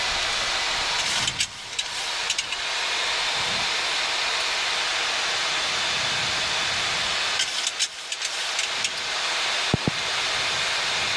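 Steady rushing air noise in a Boeing 737-800 flight deck on approach. It is broken by a few faint clicks about one and a half and seven and a half seconds in and a short thump about nine and a half seconds in.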